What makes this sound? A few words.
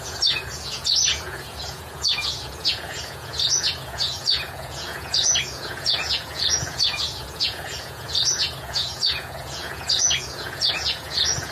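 bird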